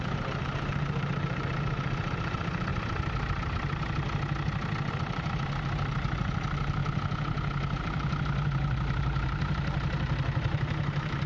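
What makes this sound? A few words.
tractor engine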